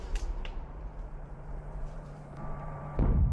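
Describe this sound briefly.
Mortar rounds exploding close by.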